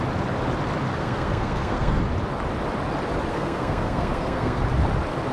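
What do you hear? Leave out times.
Steady rushing of river water flowing between boulders, mixed with wind noise on the microphone.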